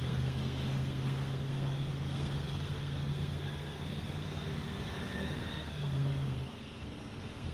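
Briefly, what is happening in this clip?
Mercedes-Benz OF-1519 BlueTec 5 bus's front-mounted diesel engine heard from inside the cabin, pulling and easing off with its pitch stepping up and down as the driver works the throttle and gears, with a high whine that rises and falls along with it.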